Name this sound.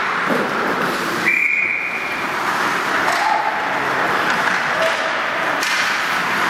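whistle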